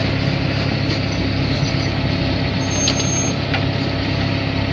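Steady engine hum of a GAZelle van heard from inside its cab while it idles and crawls in a traffic jam, with a short faint high-pitched tone about three seconds in.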